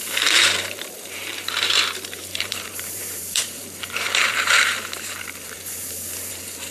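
Footsteps crunching in snow, a few scattered crunches, with one sharp click a little before the middle.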